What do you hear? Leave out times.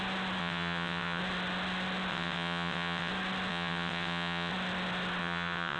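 Motorcycle engine running steadily at road speed, heard from on board, over a constant rush of wind and road noise.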